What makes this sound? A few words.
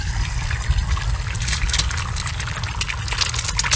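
frying egg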